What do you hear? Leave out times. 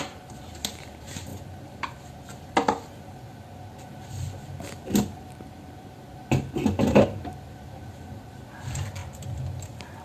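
Kitchen utensils and dishes being handled: scattered clinks and knocks.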